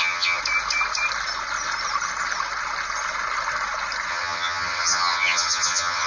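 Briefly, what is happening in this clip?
Birds chirping and trilling in short, scattered calls over a steady soft rush of running water.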